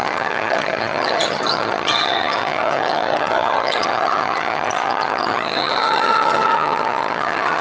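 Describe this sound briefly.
Youth basketball game on an indoor court: a basketball bouncing on the floor and short high squeaks, over a steady chatter of many voices in a large hall.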